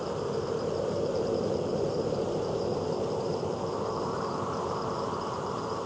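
Steady night-time ambience: a thin, even high chirring like insects, over a lower rushing drone that swells about half a second in.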